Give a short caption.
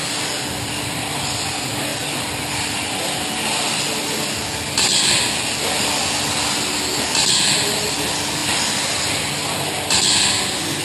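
2wd electric RC buggies with 17.5-turn brushless motors racing on an indoor dirt track: a steady hum and hiss of motors and tyres, with several brief louder bursts scattered through it.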